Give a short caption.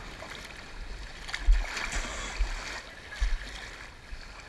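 Ocean surf washing and breaking around a camera held at water level.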